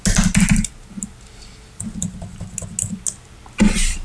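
Typing on a computer keyboard: a quick flurry of keystrokes shortly after the start, a few lighter key taps through the middle, and a sharp key strike near the end.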